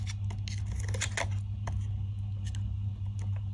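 Small plastic clicks and handling noise as the speaker and siren module is worked loose and lifted out of a Ring Floodlight Pro's plastic housing, a couple of sharper clicks about halfway through, over a steady low hum.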